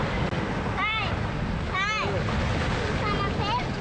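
Wind buffeting the microphone over the wash of sea surf, with short high-pitched arching calls repeating about once a second.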